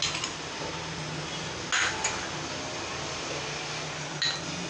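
A few sharp metallic clinks of cookware on a gas stove, a nonstick kadai and a utensil knocking, the loudest about two seconds in and one near the end ringing briefly. A faint steady low hum lies under them.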